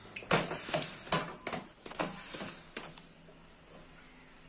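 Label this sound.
cloth wiping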